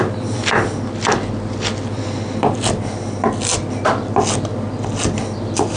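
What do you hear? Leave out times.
Knife cutting grilled lettuce into small strips.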